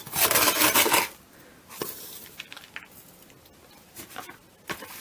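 A tin can scooping dry sand-cement mix out of a plastic bucket and pouring it into another, measuring the mix out by the canful. A gritty rush of pouring sand lasts about a second near the start, then softer scrapes and taps of the can against the plastic follow.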